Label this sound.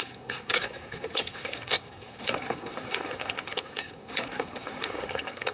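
screwdriver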